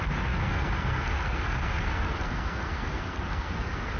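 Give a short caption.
Steady hiss of rain falling on open water.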